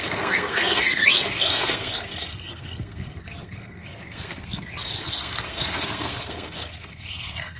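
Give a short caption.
Brushless electric motor of a DHK Crosse RC monster truck whining up and down in pitch as it is throttled on and off, with the tyres spinning and scrabbling over loose dirt.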